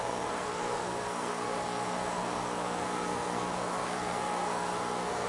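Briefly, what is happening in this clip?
Steady electrical hum with a layer of hiss, unchanging throughout: the recording's background noise.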